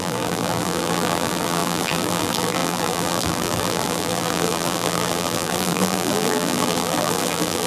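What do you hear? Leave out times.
Two pastelillos deep-frying in a pot of hot oil: steady sizzling with a few scattered pops and crackles.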